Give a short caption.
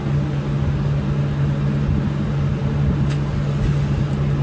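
Steady low machine hum of a running motor.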